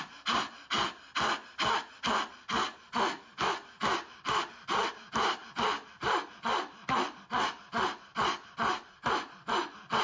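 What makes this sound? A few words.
breathing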